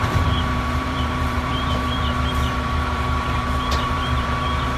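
2017 CNG Ez-Pack Goliath rear-loading garbage truck idling: a steady low engine rumble with a steady high whine over it.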